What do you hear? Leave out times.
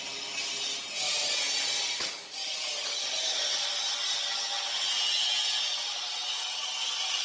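A power tool runs steadily with a high-pitched grinding noise.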